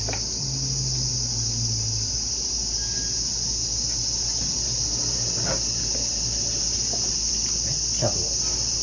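A steady, high-pitched shrilling chorus of insects, with a few light clicks and taps from hand work on the motorcycle's carburettor, the loudest cluster near the end.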